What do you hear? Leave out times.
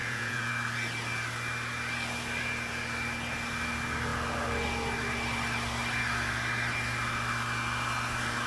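Leaf blower running steadily at full throttle, blowing leaves, with a constant high whine over the rush of air.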